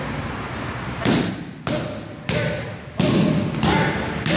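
Muay Thai pad work: gloved strikes slapping into Thai pads in a steady combination. Six sharp impacts come about every two-thirds of a second, starting just over a second in.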